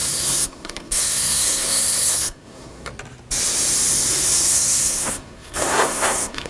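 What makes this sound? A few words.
airbrush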